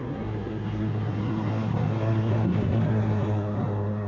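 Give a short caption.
Road traffic: a car driving past.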